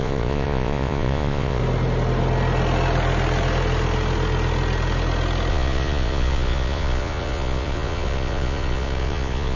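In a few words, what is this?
reefer engine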